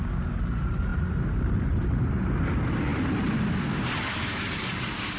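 Low rumble that swells, over the last couple of seconds, into a loud rushing roar of a low-flying jet airliner's engines as the Boeing 767 dives in toward the South Tower just before impact.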